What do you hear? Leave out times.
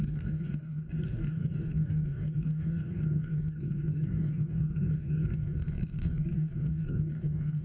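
A vehicle travelling along a road at steady speed: a constant low drone with road and wind noise underneath.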